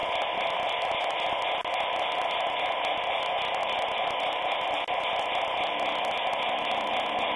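Steady, even hiss with no rhythm or change in pitch.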